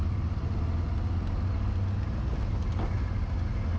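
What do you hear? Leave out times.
Can-Am Renegade 1000 ATV's V-twin engine running steadily while riding along a dirt trail, heard from on board the quad.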